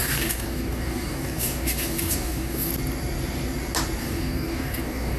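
Kitchen knife cutting through melon held in the hand: a few soft, short slicing scrapes, then a single sharp click about three and a half seconds in, over a faint steady hum.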